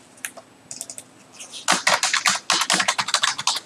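Typing on a computer keyboard: a few faint clicks, then a quick, continuous run of keystrokes starting about two seconds in.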